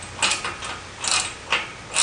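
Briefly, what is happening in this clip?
Ratchet wrench clicking in short repeated bursts as bolts are tightened on a steel dumbbell rack.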